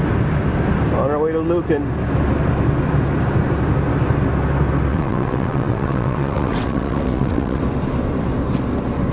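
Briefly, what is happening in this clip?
Diesel van engine and road noise heard from inside the cab, a steady drone while cruising in fifth gear.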